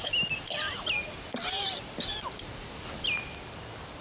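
A man's strained gasps and short groans as he struggles for breath, with a few short high bird chirps in between.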